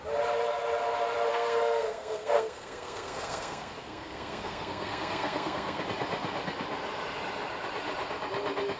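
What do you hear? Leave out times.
Victorian Railways R class steam locomotive R766 sounding its whistle.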